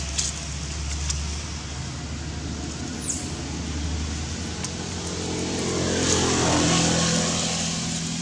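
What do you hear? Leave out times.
A motor vehicle's engine running and passing by.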